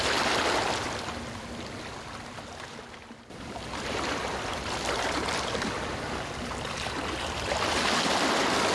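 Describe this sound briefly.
Ocean waves washing in and drawing back, their hiss swelling and falling.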